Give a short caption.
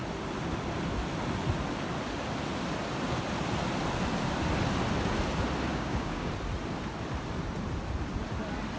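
Surf washing over a rocky shore platform.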